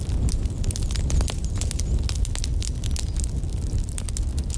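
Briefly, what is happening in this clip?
White chicken curry simmering in a covered aluminium kadai over a low gas flame, with frequent irregular crackles and pops over a steady low rumble.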